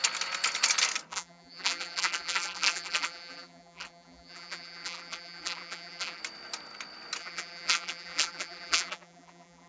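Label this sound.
marble lift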